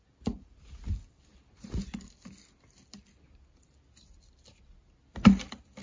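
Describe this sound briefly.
A cat playing with a wand toy on a cat tree: irregular scuffling, rustling and claw scratching, with a few sharp knocks.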